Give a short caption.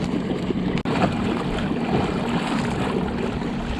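Water washing along a moving kayak with wind on the microphone, over a faint steady hum from an electric trolling motor.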